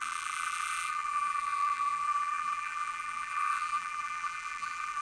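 Cicadas singing: a fast pulsing buzz that changes about a second in to a steady, high whine.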